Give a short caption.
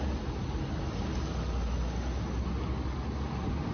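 Steady street traffic noise from a busy city avenue: a continuous low rumble of passing cars.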